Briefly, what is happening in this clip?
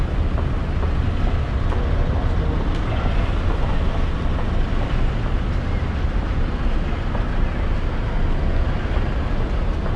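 Outdoor city-street background noise: a steady low rumble with a haze of distant traffic.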